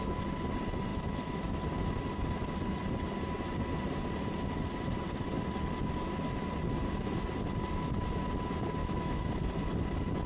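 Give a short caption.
Steady engine and rotor noise from the aircraft carrying the camera, heard from on board: a low constant rumble with a thin steady whine over it.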